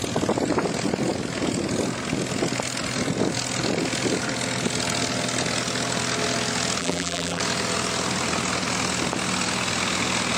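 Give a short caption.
P-51 Mustang's propeller-driven V12 piston engine running steadily at low power, with wind buffeting the microphone.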